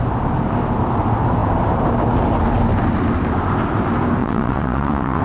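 A car driving on a cobbled street, its engine and tyre noise swelling to a peak about halfway through and then easing off, over a steady background of city street noise.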